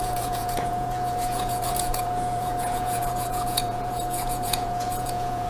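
Kitchen knife cutting through a trout's flesh and small bones and scraping against a wooden cutting board as the backbone strip is cut out of the butterflied fish: an irregular run of short scratching strokes. A steady high hum runs underneath.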